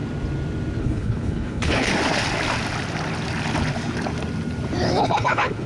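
A child jumping feet-first off a boat's bow into lake water: a loud splash about two seconds in that washes off over a second or so. A voice sounds briefly near the end.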